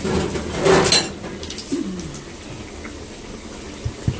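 A short clatter of kitchen utensils about a second in, with sharp clicks, then a faint tick near the end.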